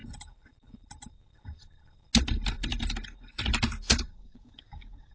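Typing on a computer keyboard: a few scattered key taps, then two quick flurries of keystrokes past the middle.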